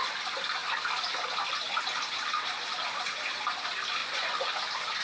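Aquarium water circulating, a steady trickling, splashing hiss.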